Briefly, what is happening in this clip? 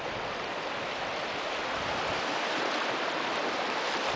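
Fast river current rushing over shallow riffles, a steady hiss of moving water, the river running high on water released from the dam.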